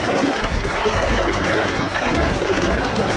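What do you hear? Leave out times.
Shallow rocky stream rushing steadily over stones and around a scoop net held in the current, with a low rumble underneath.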